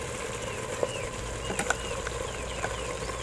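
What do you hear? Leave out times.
Fish in broth simmering in an aluminium pot, a steady low hiss.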